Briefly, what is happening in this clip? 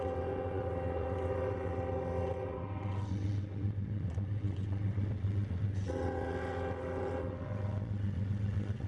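CSX diesel freight locomotive's multi-chime air horn sounding three blasts (long, shorter, long) as the train approaches the road crossing. Under the horn, the diesel engines rumble steadily and grow louder as the train draws near.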